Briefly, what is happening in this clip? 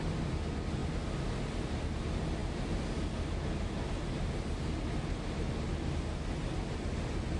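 Steady rumble of a rake of passenger coaches rolling slowly along the rails as they are pushed into the station.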